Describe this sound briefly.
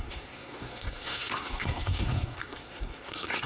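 Cardboard box and plastic wrap being handled: scattered clicks and rustling.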